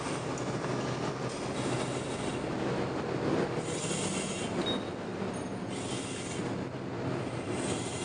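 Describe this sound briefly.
Plant machinery running steadily in a wastewater plant basement.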